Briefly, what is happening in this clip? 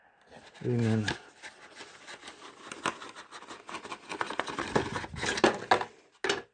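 Black ribbed cardboard perfume box being handled.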